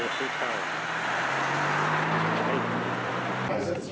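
Street traffic: a motor vehicle passing close by, its engine hum and road noise swelling to a peak about halfway through, then cut off abruptly just before the end.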